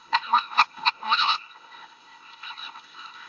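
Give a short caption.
Goose calls.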